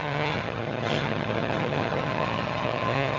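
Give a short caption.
Homemade engine-driven circular sawmill running through mahogany.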